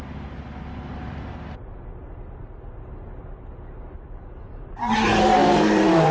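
Steady low rumble of a van cabin on the road. About five seconds in, a woman lets out a loud, drawn-out vocal cry that falls in pitch at the end.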